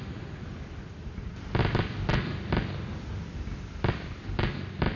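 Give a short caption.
Fireworks going off.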